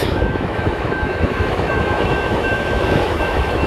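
Railroad crossing bell ringing in short repeating dings as the crossing gates lift after the train has passed, over a low steady rumble from the train.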